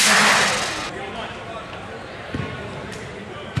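A sudden rush of noise, loudest at once and fading out over about a second: a broadcast transition swoosh as the replay cuts back to live play. After it, quiet gym background with a couple of faint knocks.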